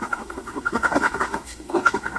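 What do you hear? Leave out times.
A coin scratching the coating off a scratch-off lottery ticket.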